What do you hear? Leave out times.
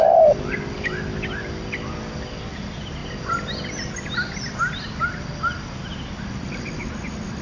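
Spotted dove cooing.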